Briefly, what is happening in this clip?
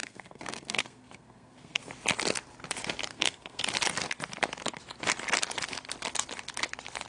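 Plastic packaging crinkling and rustling in irregular bursts as a phone is handled and slid back into its cover.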